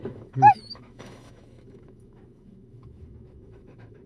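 A Samoyed gives one short, high-pitched bark about a second in, the last of a run of excited barks, then falls quiet while being petted.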